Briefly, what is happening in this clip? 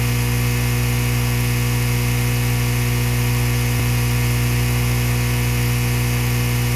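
Steady electrical mains hum with a buzz of overtones above it and a faint hiss, unchanging in level.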